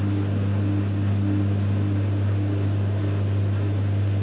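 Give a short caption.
Electrolux EWF 16589 W front-loading washing machine running its 60 °C cotton wash: a steady low hum over a fainter rushing noise. The owner judges the machine's drum bearings to be worn out.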